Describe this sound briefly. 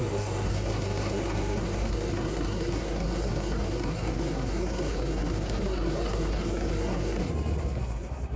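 Engine-driven air compressor running steadily while it feeds the air hose that is inflating a semi-trailer tire.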